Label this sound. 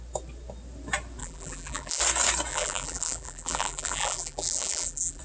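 plastic wrapper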